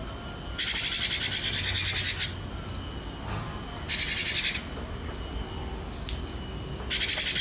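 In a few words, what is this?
tit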